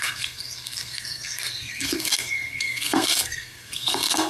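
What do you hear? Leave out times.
Santoku knife chopping a bell pepper on a wooden cutting board: about eight single chops at uneven spacing, each a crisp cut ending in a knock of the blade on the board.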